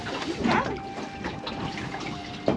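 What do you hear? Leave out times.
Water splashing and sloshing in irregular strokes, with a faint steady hum underneath.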